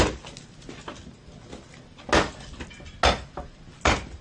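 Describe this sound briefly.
Axe chopping firewood.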